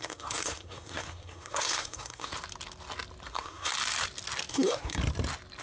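Crisp shell of a deep-fried dumpling crunching close to the microphone as it is bitten and chewed, several loud crunches a second or two apart. A brief rising squeak and a low thud come just past the middle.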